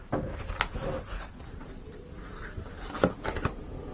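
A deck of large tarot cards being handled: cards sliding and rustling against each other as the deck is picked up and a card is drawn, with several sharp card snaps, one around a second in and a cluster near the end.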